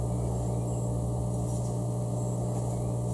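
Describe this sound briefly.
A few scattered light clicks and ticks of a stiff steel wire tapping against a perforated metal grill grate as it is threaded through, over a steady low hum.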